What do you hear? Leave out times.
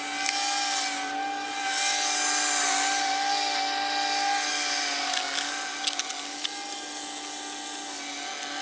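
An engine running steadily, its pitch wavering slightly now and then, with scattered clicks and scrapes of corrugated plastic drain pipe and fittings being handled.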